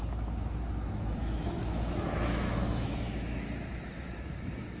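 City bus passing close by: a deep engine rumble with a hiss that swells to a peak about halfway through, then fades.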